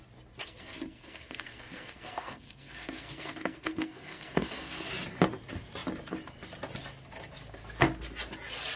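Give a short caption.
Stiff cardboard box being handled and worked: irregular taps, knocks, scrapes and rustles.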